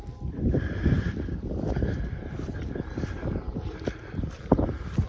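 Distant jet airliner climbing away after takeoff, a faint low rumble, mixed with wind buffeting the microphone.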